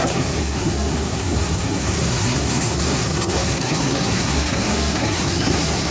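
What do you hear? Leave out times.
Ride-on concrete power trowel running steadily, its engine and spinning blades making a loud, even drone.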